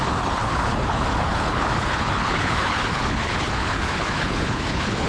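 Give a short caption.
A car driving at highway speed on wet pavement, heard from inside the cabin: steady tyre and road noise with wind.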